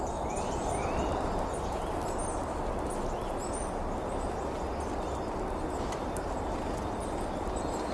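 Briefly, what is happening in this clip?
Small songbirds of a garden feeder, tits and nuthatches, giving many short chirps and call notes, over a steady low background rumble.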